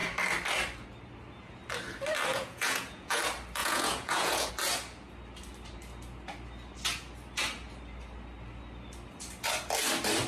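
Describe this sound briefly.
Duct tape being pulled off the roll and wrapped around a person, in many short pulls and a few longer ones.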